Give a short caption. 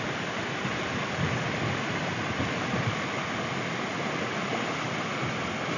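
Waterfall: water falling and crashing into its pool, a steady, loud rushing.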